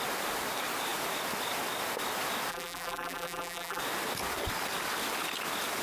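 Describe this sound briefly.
An insect chirping faintly in a steady, even pulse of a high tone over a low hiss.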